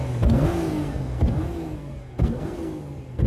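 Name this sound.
car exhaust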